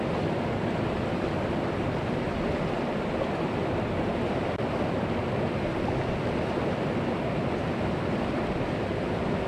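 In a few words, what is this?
river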